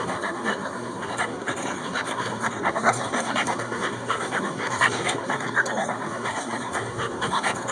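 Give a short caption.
A puppy panting, over scattered small ticks and rustles, with a couple of louder knocks.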